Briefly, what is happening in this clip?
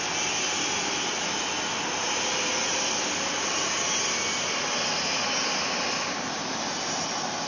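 Union boring mill under Centroid M400 CNC control running, a steady loud mechanical hiss and hum.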